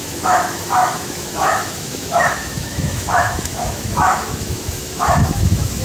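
A dog barking repeatedly in the distance, a string of about seven short barks roughly one a second. From about five seconds in, wind rumbles on the phone microphone.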